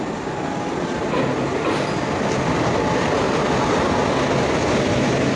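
Passenger train coaches rolling past close by along a station platform, a steady rumble of wheels on rails with a few sharp clicks. The noise builds as the train comes alongside and is loudest about four seconds in.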